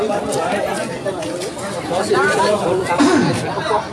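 Chatter of several people talking at once, with one louder call about three seconds in that drops in pitch.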